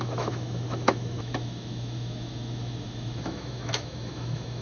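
A few sharp plastic clicks and taps as the battery compartment cover is fitted back onto the underside of a 1/6-scale Hot Toys Tumbler model, over a faint steady hum.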